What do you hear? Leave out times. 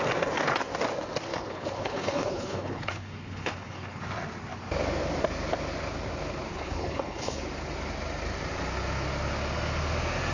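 Skateboard wheels rolling on pavement, with sharp clacks from tail pops and landings scattered through.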